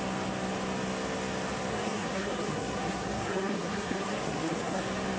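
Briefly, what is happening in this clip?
Speedboat's outboard motor running steadily at speed while towing, a constant drone over a rushing noise of water and wind.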